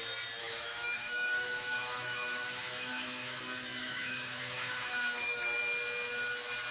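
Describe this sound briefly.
WLtoys V988 flybarless micro RC helicopter in flight, its electric rotor motors making a steady whine whose pitch drifts slightly with throttle.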